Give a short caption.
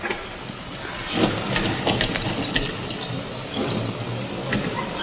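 Wheelchair wheels rolling over pavement, with irregular clicks and rattles over a steady hiss.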